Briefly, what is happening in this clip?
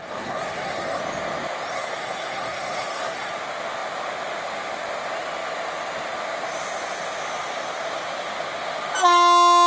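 Indian Railways electric locomotive standing with a steady running noise.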